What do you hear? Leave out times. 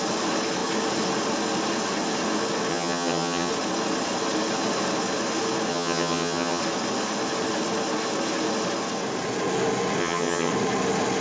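Remet GX-100 roller grain crusher running steadily as it crushes grain, a continuous mechanical machine noise.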